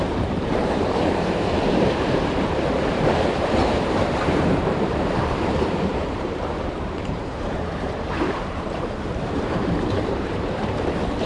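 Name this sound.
ocean waves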